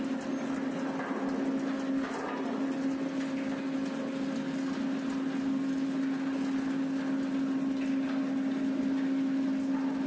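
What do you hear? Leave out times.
Continuous ship unloader running, its bucket chain scooping bulk cargo out of a ship's hold: a steady, loud machine hum with one constant low tone.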